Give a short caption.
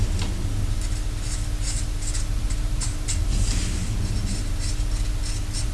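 A small hand knife scraping the edge of a hard plastic model part in short, irregular scratchy strokes, trimming off a protruding lip, over a steady low hum.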